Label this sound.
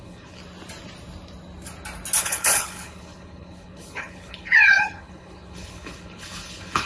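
cat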